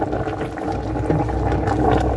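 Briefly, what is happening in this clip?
A pot of meat stock bubbling on the boil, a steady noise with a few faint clicks.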